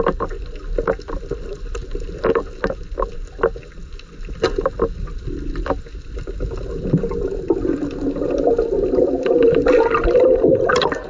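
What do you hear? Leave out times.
Underwater sound picked up by a diving camera over a reef. First come many scattered sharp clicks and crackles.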